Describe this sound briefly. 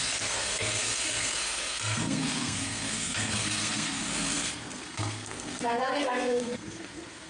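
Mushroom pieces sizzling as they fry in oil in an aluminium kadai, with a metal spatula stirring and now and then clicking against the pan.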